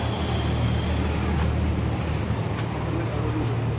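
Outdoor background noise: a steady low rumble with faint, indistinct voices.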